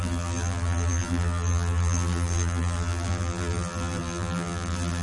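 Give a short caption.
Can-Am Spyder three-wheeled motorcycle's engine running steadily under way, an even low drone with road and wind noise on top.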